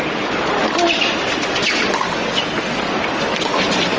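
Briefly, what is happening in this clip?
Tennis rally.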